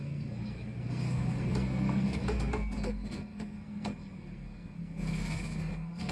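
A motor engine running steadily, its low pitch stepping up and down, with scattered sharp clicks and two brief bursts of hissing rustle.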